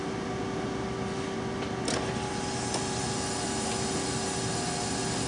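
The Cadillac De Ville's electric fuel pump hums steadily, running constantly with fuel flowing through the fuel rail. There is a single click about one and a half seconds in, but the engine does not crank at all: the no-crank fault from a bad engine block ground.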